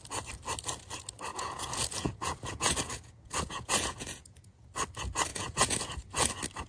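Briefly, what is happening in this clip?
A ferrocerium rod scraped hard with a knife spine in quick repeated strokes, in bursts with brief pauses, throwing sparks into a pile of wood shavings to light a fire.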